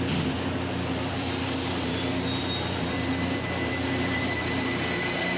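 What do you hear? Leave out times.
São Paulo Metro J-fleet electric train pulling out of an underground station.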